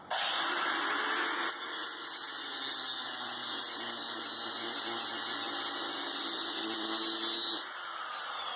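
Angle grinder cutting steel: it starts abruptly under half a second in and cuts steadily for about seven seconds, then is switched off and winds down with a falling whine.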